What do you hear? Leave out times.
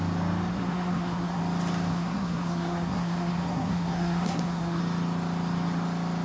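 A steady, even mechanical hum from a running motor, unchanging in pitch.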